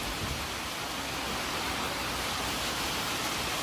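Steady hiss with no other sound: an even background noise that holds the same level throughout.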